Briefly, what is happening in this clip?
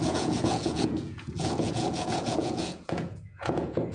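A hand wire brush scrubbing flaking rust off an old iron hammer head, in runs of brisk back-and-forth strokes broken by short pauses.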